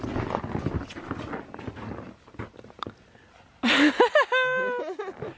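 Footsteps crunching through packed snow. About three and a half seconds in, a sudden loud, high-pitched vocal cry of about a second and a half drops in pitch and then holds.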